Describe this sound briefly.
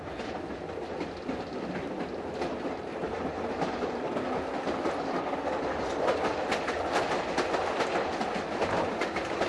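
Pacific Electric 'Hollywood' interurban car running along the track, heard from inside just behind the motorman: a steady rumble with a quick, uneven clicking of wheels over rail joints.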